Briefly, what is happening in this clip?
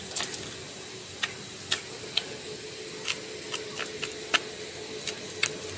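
Quail pecking at mash in a feed trough.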